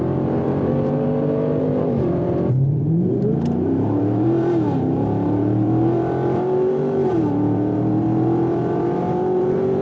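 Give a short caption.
Chevrolet Camaro SS V8 with a stainless steel performance exhaust, heard from inside the cabin accelerating hard, its pitch climbing and dropping back at each gear shift.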